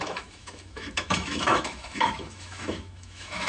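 Irregular metal clanks, knocks and scrapes as the rear axle beam of a Peugeot 107 is worked free of its pivot mounts and comes out, loudest about one and a half seconds in and again near the end.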